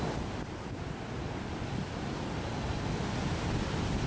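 Heavy hurricane-driven surf breaking and rushing ashore, a dense steady roar that grows louder toward the end as a big wave crashes into whitewater. Wind buffets the microphone underneath.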